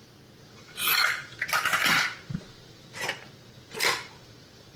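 Fishing-lure packaging being handled: a handful of short, separate rustles and clicks spread over the first four seconds.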